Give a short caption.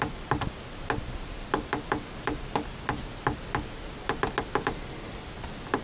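Knob switch on an Opel Corsa C's CDR 2005 car radio clicking under a finger as it is worked again and again: about two dozen sharp clicks at uneven intervals, some in quick pairs. The radio's switch is faulty.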